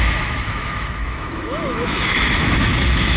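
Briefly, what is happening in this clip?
Airflow rushing over the camera microphone of a tandem paraglider in flight, swelling and easing in strength several times.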